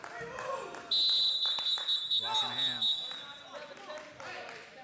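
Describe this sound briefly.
People shouting at a heavyweight wrestling bout in a gym, with several loud, drawn-out yells.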